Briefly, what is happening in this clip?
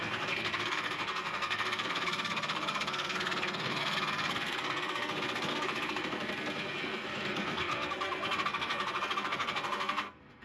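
Power drill running under load, its large bit boring a hole through the truck's radiator core support.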